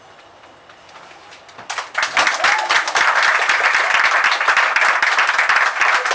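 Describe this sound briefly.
Audience applause.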